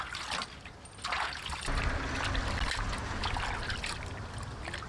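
Water sloshing and splashing in a large metal pot as hands scrub and rub a cow head clean, in irregular splashes that grow busier about two seconds in.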